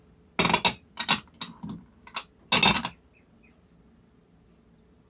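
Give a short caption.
Glass cruets and a metal chalice clinking together as the priest performs the ablutions.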